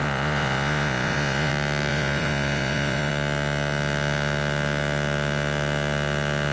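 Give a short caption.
A motor scooter's engine held at high, steady revs during a stationary burnout, its rear tyre spinning against the concrete. One long, unchanging engine note.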